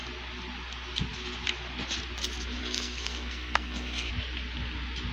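Paper pages of a printed textbook being handled and turned: soft rustles and light clicks, with a low thump near the end, over a steady faint hum.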